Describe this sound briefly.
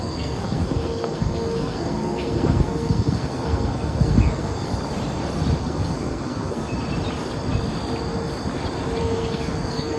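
A quiet, steady evening chorus of crickets and other insects trilling, with a few short high chirps scattered through it.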